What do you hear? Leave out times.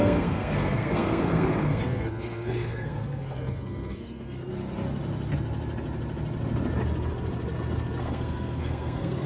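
Diesel engine of an Autocar ACX rear-loader garbage truck with a McNeilus body, running and revving up and down as the hydraulic packer cycles.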